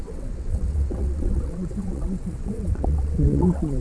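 Muffled water noise heard through an underwater camera, low and steady, with a person's muffled voice rising and falling in pitch from about a second in.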